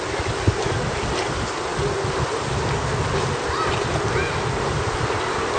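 Steady wind noise buffeting the microphone outdoors, with a low rumble. A few faint, brief sliding whistle-like tones come through about three and a half to four and a half seconds in.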